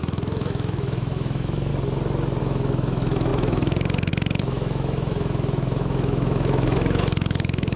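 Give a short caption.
Predator 212 single-cylinder small engine with a stage one kit, powering a go-kart and running hard, its revs rising and falling as it is driven.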